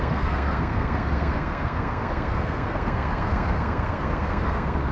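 Steady wind noise on the microphone mixed with the wash of ocean surf breaking on the shore.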